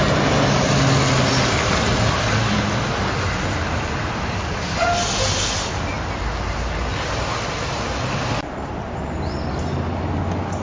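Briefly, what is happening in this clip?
A diesel school bus running and driving down the street.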